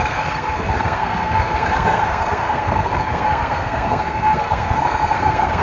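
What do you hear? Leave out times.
Electric mountainboard's motors whining as it speeds up.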